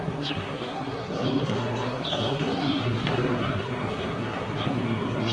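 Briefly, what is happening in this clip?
Small birds chirping repeatedly in quick, short falling calls over a steady low rumble, which is plausibly the distant jet noise of an Airbus A350-900 passing high overhead.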